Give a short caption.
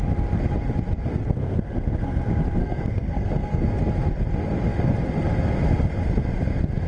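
Motorcycle engine running at a steady cruising speed on the open road, with wind and road noise, picked up by a camera riding on the bike.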